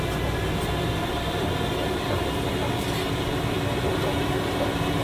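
Safari ride truck running at low speed, a steady low engine rumble with rolling road noise, heard from on board.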